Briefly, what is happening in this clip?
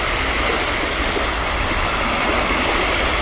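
Small waves of the Adriatic washing onto a sandy beach: a steady wash of surf.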